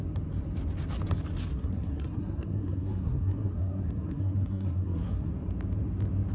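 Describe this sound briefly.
Steady low rumble of road and engine noise inside a vehicle's cabin at highway speed.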